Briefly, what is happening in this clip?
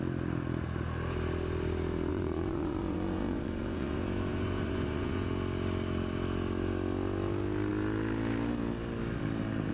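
KTM 500 EXC single-cylinder four-stroke engine revving hard through an FMF exhaust with the dB killer removed. The engine note climbs and drops over and over as the bike accelerates out of bends and slows into them.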